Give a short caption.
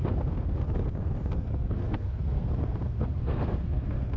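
Steady wind and road noise from a moving car: a heavy low rumble with a rushing hiss over it, with wind buffeting the microphone.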